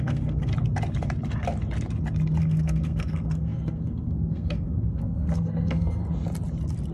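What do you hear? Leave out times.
A dog gnawing on a knotted rawhide bone held in a hand: irregular crunching and clicking of teeth on the chew, over a low steady hum.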